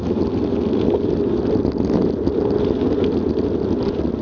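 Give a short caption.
Mountain bike rolling fast over a gravel path: a steady, dull rumble of tyres and wind on the microphone, broken by scattered short knocks and rattles as the bike goes over bumps.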